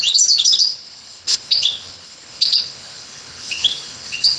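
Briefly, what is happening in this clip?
Caged male finch singing.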